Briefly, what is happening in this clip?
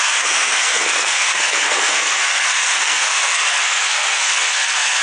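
Sea surf washing against a rocky shoreline.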